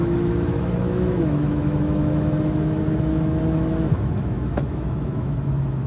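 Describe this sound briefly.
Porsche 991.1 911 Turbo's twin-turbocharged flat-six pulling hard at high speed, heard from inside the cabin.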